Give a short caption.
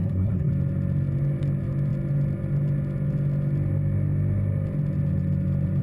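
ATV engine running while riding, loud and close.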